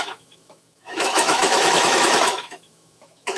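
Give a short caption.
Electric household sewing machine stitching fabric in short runs.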